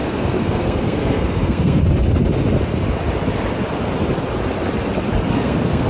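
Ocean surf breaking and washing in, with wind buffeting the microphone in gusts, strongest about one and a half seconds in.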